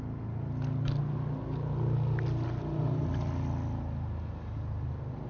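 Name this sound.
vehicle engine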